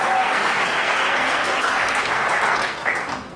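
Audience applauding and cheering as an act comes on stage, with a few held shouts or whistles over the clapping. It dies away near the end.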